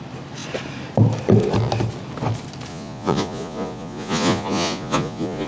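Light, scattered knocks and clicks of PVC pipe and fittings being handled, the two sharpest about a second in, with a brief shuffle on crushed gravel.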